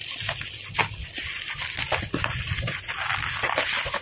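Bubble-wrap plastic crinkling and rustling as it is pulled off a boxed pen stand, a crackle of small clicks with one sharp crack about two seconds in.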